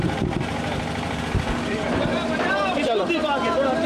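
A man's voice speaking over a steady background rumble and hum from an open-air gathering, with a burst of low microphone rumble at the very start; the speech becomes clear about halfway through.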